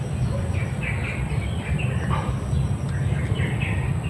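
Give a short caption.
Birds chirping on and off in short calls over a steady low rumble, with a steady high-pitched whine.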